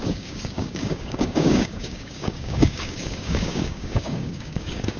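Irregular faint knocks, taps and rustling from people moving and handling things, with no steady or tonal sound among them.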